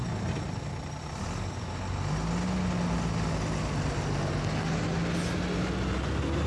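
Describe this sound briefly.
Diesel engines idling with a faint steady high tone over them.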